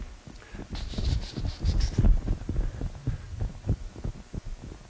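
Footsteps and clothing rustle heard close up: an irregular string of soft low thumps with one louder knock about two seconds in.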